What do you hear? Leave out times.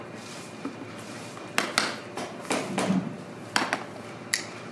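A cobbler's hammer tapping the bottom of a boot held on a last during lasting.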